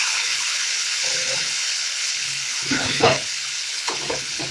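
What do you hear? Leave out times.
A spatula stirring and scraping vegetables around a non-stick frying pan, with oil sizzling underneath in irregular strokes.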